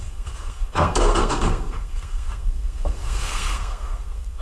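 A person shifting on a bed, sheets and pillows rustling, with a soft thump about a second in, then a breathy sigh near the end.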